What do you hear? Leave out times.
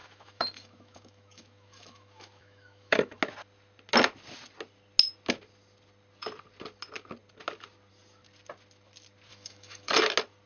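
Small steel vise jaw plates and screws clinking and clattering as they are handled, set down on a wooden bench and dropped into a plastic tub.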